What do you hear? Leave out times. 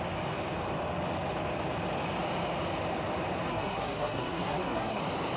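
The CFM56-7B jet engines of a Boeing 737-800 running loud and steady.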